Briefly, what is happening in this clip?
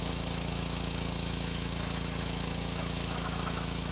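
Pressure washer running steadily, its motor droning under the hiss of the high-pressure water jet spraying the mower.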